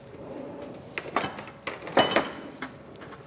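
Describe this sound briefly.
Metal cookware and utensils clattering: a few sharp clinks and knocks of a pan and utensils at the stove.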